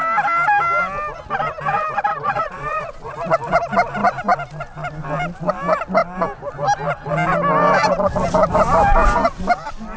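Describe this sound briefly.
A large flock of Canada geese honking overhead, with many calls overlapping continuously.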